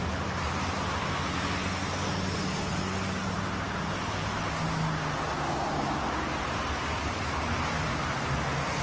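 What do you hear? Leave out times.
Steady road traffic noise from cars on a busy multi-lane road, with a low engine hum that rises and falls as vehicles pass.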